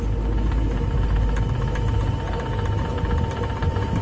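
Steady low hum of workshop machinery running, with a few light metallic clicks around the middle.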